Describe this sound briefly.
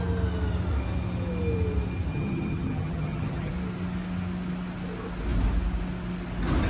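Siemens S700 light rail car slowing into a station, heard from inside: the traction motor whine glides down in pitch as it brakes, over a steady low hum.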